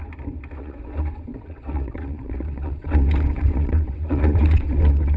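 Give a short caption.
Strong wind rumbling on the microphone over the rush and splash of water along a Nacra 5.8na sailing catamaran's hulls as it sails fast. The rumble swells and eases in gusts.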